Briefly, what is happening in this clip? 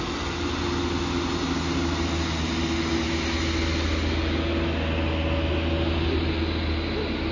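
Diesel engines of light trucks passing close by, a steady low engine drone over road noise.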